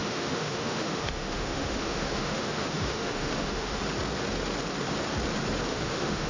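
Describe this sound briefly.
Waterfall pouring into a rocky river pool.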